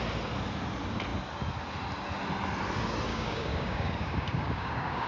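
Minivan driving up and passing close by, its engine and tyres growing louder to a peak near the end, over a steady low rumble of street noise.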